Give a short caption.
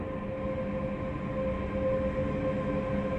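DB class 152 electric locomotive hauling a freight train as it approaches, growing steadily louder: a steady whine from its electric traction drive over the rumble of the wagons.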